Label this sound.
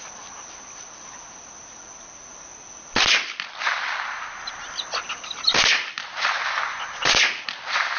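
rifle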